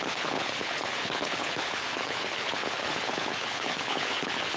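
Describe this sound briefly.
Steady rain falling through tree foliage, with many individual drops ticking sharply close by.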